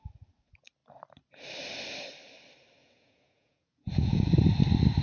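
A person's slow, deep yoga breath: a soft inhale about one and a half seconds in, then a longer, louder exhale from about four seconds in that fades toward the end.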